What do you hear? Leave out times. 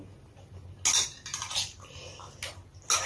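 A child slurping instant ramen noodles and broth from a bowl held to his mouth: three long slurps.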